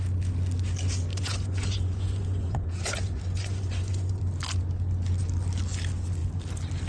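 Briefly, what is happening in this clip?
Footsteps of thick-soled white sneakers in mud: crunching, scraping steps with several sharper crackles, over a steady low hum.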